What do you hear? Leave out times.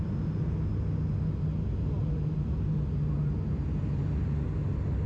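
Steady cabin drone of an ATR 42-600's twin Pratt & Whitney PW127 turboprop engines and propellers, heard from inside the passenger cabin on approach. It has a constant low hum under a wide rush of noise.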